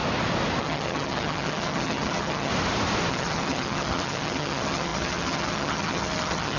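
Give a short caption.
Steady rush of falling water from a mountain waterfall, loud and even across all pitches.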